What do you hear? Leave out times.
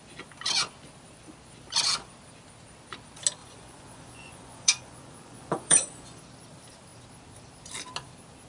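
Metal wrench clinking and scraping on the bolts of an Evinrude 9.9 outboard's lower-unit gear housing.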